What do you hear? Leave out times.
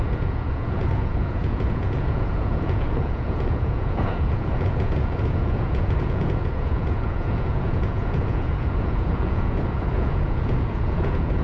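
701 series electric train running at speed, heard from inside the driver's cab: a steady wheel-on-rail rumble with a few sharp clicks as the wheels pass over track joints.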